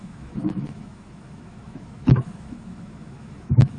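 A pause between speakers: low room tone broken by two brief knocks or clicks, one a little past halfway and one just before the end.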